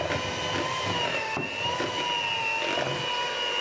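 Philips electric mixer's motor running steadily, a whine that wavers slightly in pitch, its beaters working through thick choux pastry dough that has begun to stiffen.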